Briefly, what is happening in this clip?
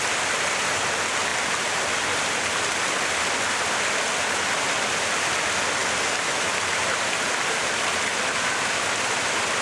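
Fountain water splashing in a steady, even rush.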